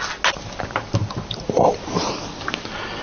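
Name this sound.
handling noise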